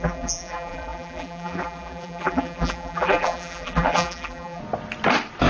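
Scattered clicks, knocks and crinkles of a meal being handled: food, paper wrapping and a plastic bag moved about. The sharpest knock comes about five seconds in.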